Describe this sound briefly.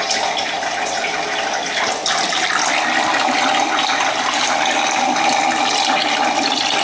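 Steady running and trickling water circulating through a small aquaponics system, with pumped water splashing through the tank and clay-pebble grow bed.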